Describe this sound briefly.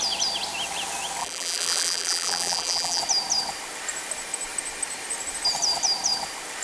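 Songbirds singing, with many short trilled phrases repeated over and over against quiet outdoor ambience.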